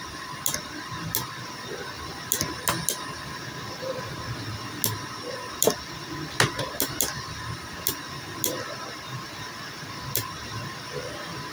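Computer mouse button clicking: about sixteen sharp single clicks at uneven intervals, roughly one a second, over faint room tone.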